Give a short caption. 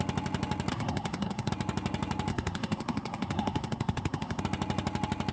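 A fishing boat's engine running steadily under way, a fast even pulse that holds unchanged throughout.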